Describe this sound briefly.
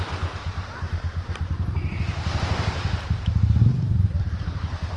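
Wind buffeting the camera microphone in a constant low flutter.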